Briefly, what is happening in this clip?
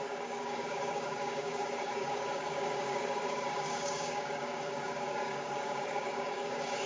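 Meat band saw running with a steady motor hum as its blade cuts a bone-in beef rib into steaks.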